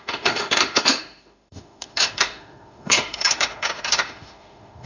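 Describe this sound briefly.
Steel-on-steel clinks, knocks and rattles as a fan-type potato digger's hitch is worked onto the rear coupling of an Ugra walk-behind tractor. They come in several bursts of clatter.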